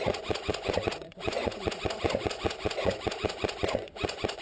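Airsoft electric gun firing long full-auto bursts at about ten shots a second, with short breaks where the trigger is released about a second in and near the end.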